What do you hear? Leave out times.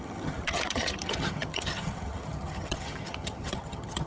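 Ice axes hacking into waterfall ice: repeated sharp strikes at an irregular pace, with chips of ice breaking off.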